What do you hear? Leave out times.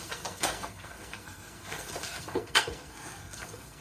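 A shovel scraping and scooping gravelly dirt and tipping it into a trench to backfill over a sewer pipe.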